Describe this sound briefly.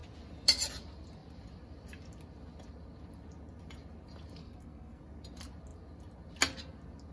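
A metal ladle clinking and scraping against a steel wok as braising ribs and potatoes are stirred and basted, in scattered single clinks over a steady low hum.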